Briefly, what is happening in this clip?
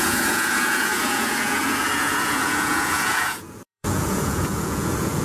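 Boeing 777-300ER cabin noise.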